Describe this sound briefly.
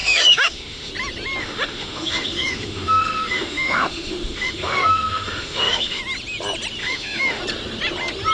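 A chorus of many birds calling over one another.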